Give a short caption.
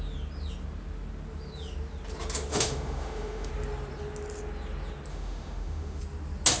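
Hand tools knocking against a concrete floor while a small stove part is taken apart.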